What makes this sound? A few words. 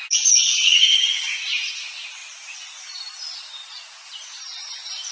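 bird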